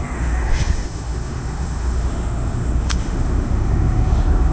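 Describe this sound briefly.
A steady low rumble.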